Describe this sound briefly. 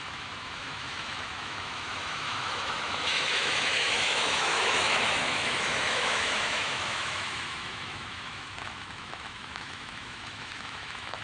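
Heavy rain hissing steadily on a city street.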